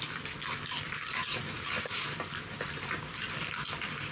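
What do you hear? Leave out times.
Pembroke Welsh corgis chewing raw cabbage leaves: an irregular run of crisp crunches and bites, with a few louder crunches now and then.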